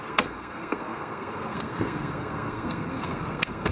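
A few sharp knocks of a large chopping knife striking a tuna on a log chopping block, the loudest about half a second in and two more close together near the end, over a steady din of outdoor street noise.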